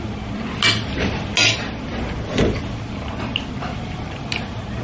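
Metal spoon and fork clinking against a ceramic dinner plate while eating: a handful of short, sharp clinks about a second apart, the louder ones in the first three seconds.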